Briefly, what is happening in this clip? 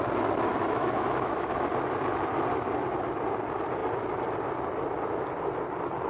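Jet airliner's engines at takeoff power on the runway, a steady rushing noise that slowly fades.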